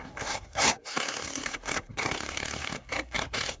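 Cordless drill-driver driving screws through the base of a wall-mounted EV charger into the brick wall, in about four short runs with brief pauses between them.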